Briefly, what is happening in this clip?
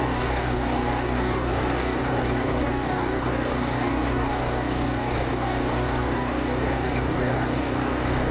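Horizontal boring machine running steadily, its engine turning the drill rod as a 4 3/8-inch back reamer grinds through a concrete block. The sound is a constant, unchanging machine hum.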